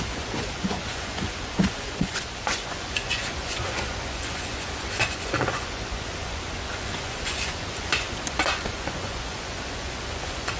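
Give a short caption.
Scattered small clicks and knocks from a spirit level, hands and wood being handled at a wooden post.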